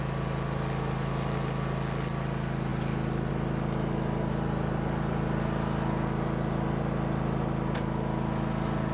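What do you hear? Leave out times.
Husqvarna zero-turn riding mower's engine running steadily with a constant low hum, while a thinner high whine rises and falls now and then.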